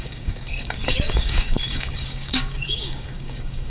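Dry leaves and a nylon cast net rustling and crackling as fish are picked out of the mesh by hand, with scattered sharp taps and clicks. The loudest click comes about two and a half seconds in.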